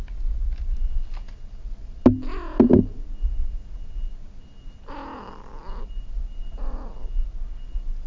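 A crow cawing several times: a loud pair of harsh calls about two seconds in, then three rougher caws spaced a little under two seconds apart. A low steady rumble runs underneath.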